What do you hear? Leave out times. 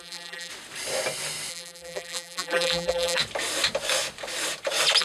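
Spyderco Para Military 2 knife blade in Maxamet steel slicing through natural-fibre rope again and again on a rope-cutting test rig: rasping cuts with sharp knocks from the rig, at uneven intervals.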